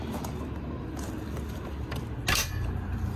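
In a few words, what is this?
door latch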